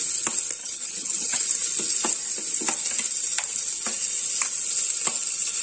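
Chopped onions sizzling steadily in hot ghee in an aluminium pressure cooker, with light clicks now and then as a spoon scrapes the onions off the chopping board and against the pot.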